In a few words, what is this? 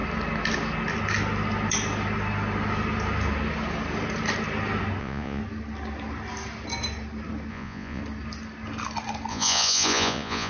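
chewing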